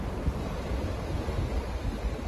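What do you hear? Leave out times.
Sea surf washing and breaking over shoreline rocks: a steady rushing noise.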